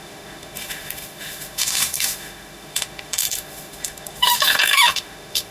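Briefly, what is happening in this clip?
Handling noise of plastic bottles and gloved hands as hair developer and dye are poured and squeezed into a plastic mixing bowl: a few short rustles and clicks.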